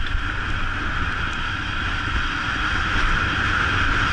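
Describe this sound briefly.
Mountain bike rolling fast along a dirt singletrack, heard from a camera mounted on the bike: wind buffeting the microphone, a low rumble with thumps and a few sharp knocks as the bike rattles over the trail.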